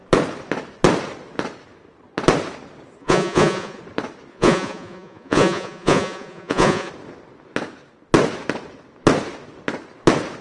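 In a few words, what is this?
firework cake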